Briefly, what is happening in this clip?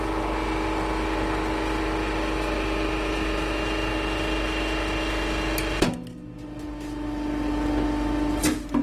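Hydraulic press pump motor running with a steady hum as the ram squeezes a red-hot padlock flat.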